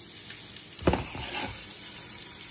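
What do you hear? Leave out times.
Onions and tomatoes sautéing in hot oil in a frying pan: a steady sizzle with sharp clicks and scrapes of stirring. The sound breaks off briefly several times.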